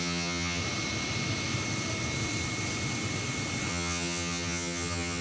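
Industrial fabric printing machine running: a steady, even machine noise with a thin, steady high whine throughout.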